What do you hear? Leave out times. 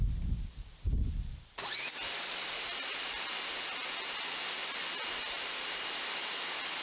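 An 1800-watt electric pressure washer running: the motor and pump whine steadily over the hiss of the water jet striking concrete.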